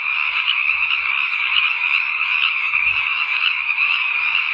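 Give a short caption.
A steady, unbroken night chorus of many frogs croaking, thick with fast overlapping calls.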